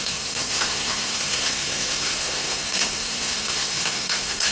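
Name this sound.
griddle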